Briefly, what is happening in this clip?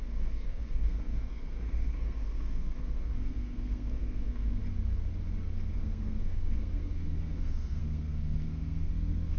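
Jeep Wrangler's engine running over a heavy, constant low rumble, heard from inside the cab on a rough dirt trail. The engine note rises and falls several times as the throttle changes over the bumps and climbs.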